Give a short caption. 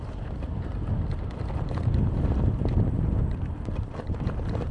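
Wind buffeting the microphone while riding a mountain bike, a steady low rumble, with scattered light clicks and rattles mixed in.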